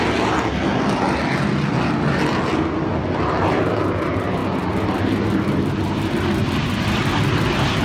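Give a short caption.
Military aircraft engines running on an airfield, a loud continuous drone that swells a few times.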